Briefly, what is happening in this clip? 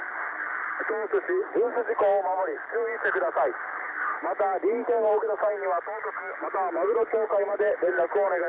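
A Japanese voice reading a fisheries radio bulletin over shortwave on 8761 kHz, heard through an XHDATA D-808 portable receiver. The sound is narrow and telephone-like, with steady hiss in the short pauses.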